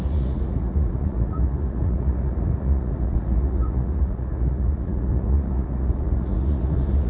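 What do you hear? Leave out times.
Steady low rumble of a car driving at road speed, tyre and engine noise heard from inside the car.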